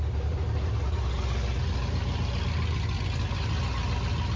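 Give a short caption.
LS V8 engine in an 80 series Land Cruiser being started.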